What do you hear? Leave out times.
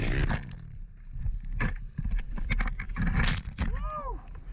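Dirt bike engine revving up and down, heard with wind rushing over the on-board camera's mic.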